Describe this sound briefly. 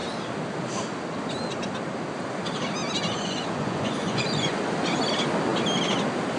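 Ocean surf and wind as a steady hiss.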